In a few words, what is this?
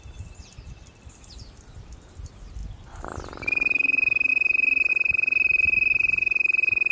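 trill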